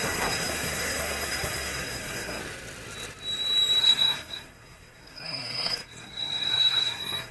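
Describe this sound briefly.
A car's road and engine noise, heard from inside the cabin, fades as the car slows.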